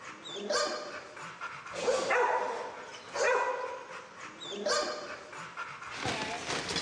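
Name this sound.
dog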